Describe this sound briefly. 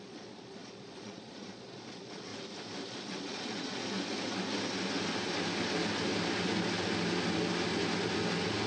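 Automatic car wash spraying water over the car, heard from inside the cabin as a steady rushing hiss over a low machine hum.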